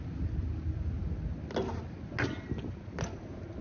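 BMX bike rolling on skatepark concrete: a low tyre rumble with four sharp clacks less than a second apart, the first two loudest.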